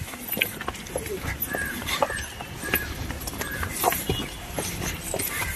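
Horse hooves clip-clopping on hard ground in an irregular patter, with faint voices of people in the background.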